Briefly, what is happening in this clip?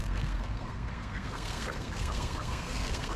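Greylag geese and ducks at a pond's edge giving short, scattered calls over a steady low rumble.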